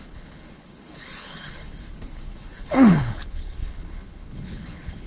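A person's short groan, falling in pitch, about three seconds in, over a steady low rumble of outdoor background noise.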